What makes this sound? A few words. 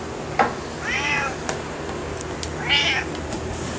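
cat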